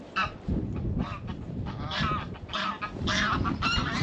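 Goose honking: a run of short, repeated honks, about two a second, growing louder through the second half.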